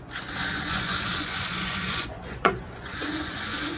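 Desert ironwood handle block hand-sanded on sandpaper over a flat plate: two long rasping strokes, with a sharp click between them. The front face of the handle is being trued flat for a gap-free fit against the knife.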